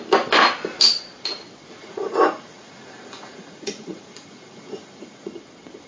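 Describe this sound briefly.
Hard clinks and knocks of mounted sharpening stones and the Edge Pro Apex sharpener's metal parts being handled.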